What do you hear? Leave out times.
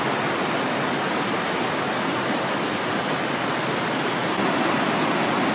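The swollen Elbe (Labe) river in flood, its fast muddy water rushing by in a steady, even noise.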